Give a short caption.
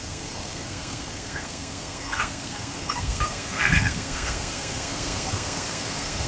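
Yellow-tailed black-cockatoo calling: scattered short calls.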